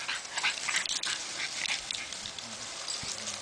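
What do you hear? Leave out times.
Small dogs playing on dry fallen leaves.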